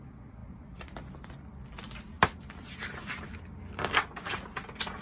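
Picture book being handled and its pages turned: paper rustling and crinkling, with a few clicks and one sharp louder click about two and a half seconds in.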